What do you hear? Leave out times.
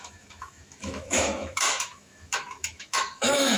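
Metal putty knife scraping and tapping on a tile piece and can rims while mixing two-part non-sag epoxy. The sound is a string of short, irregular scrapes and clicks.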